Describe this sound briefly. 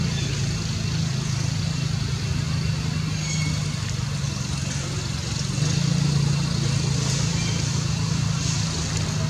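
A motor running at a steady low hum.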